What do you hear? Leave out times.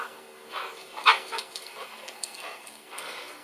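A Schnauzer and a Brussels Griffon playing chase, with short dog vocalizations at irregular intervals.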